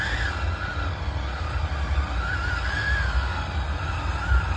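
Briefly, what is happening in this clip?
Radio-controlled DXR2 bulldozer running on gravel: a motor whine with a low rumble that rises and falls in pitch as it works.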